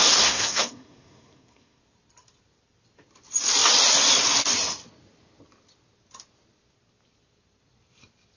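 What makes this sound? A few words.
knitting machine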